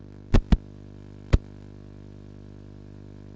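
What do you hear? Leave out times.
Steady electrical hum with about seven short, sharp clicks, several in close pairs.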